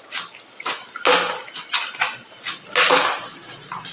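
Metal fork and spoon scraping and knocking against a plastic plate while twirling spaghetti, with two sharp clinks, about a second in and near three seconds, and fainter clicks between.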